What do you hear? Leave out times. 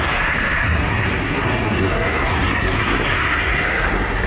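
Street traffic on a city road.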